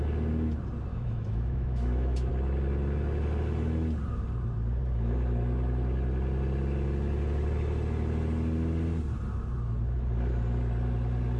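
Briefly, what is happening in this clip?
Caterpillar C15 diesel of a Kenworth T800 tractor working under a heavy lowboy load, heard from inside the cab: a steady low rumble.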